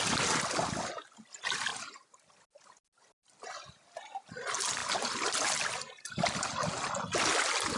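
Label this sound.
waves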